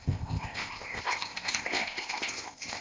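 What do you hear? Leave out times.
German shorthaired pointers play-fighting at close range: a run of short growls and whines throughout.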